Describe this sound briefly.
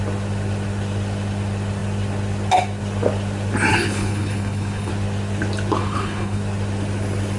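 A man tasting a sip of beer makes quiet mouth and throat sounds over a steady low hum.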